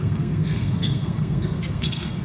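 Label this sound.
animal call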